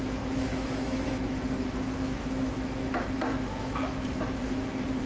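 Arborio rice and sherry sizzling in a stainless saucepan as a wooden spoon stirs it, the sherry cooking off into the rice. There is a steady low hum underneath, and a few knocks of the spoon against the pan a little past halfway.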